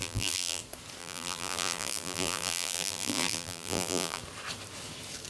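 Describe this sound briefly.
Close handling of a leather wallet: leather rubbing and flexing, and plastic cards sliding in and out of the card slots, with irregular rustles and scattered sharp clicks and taps.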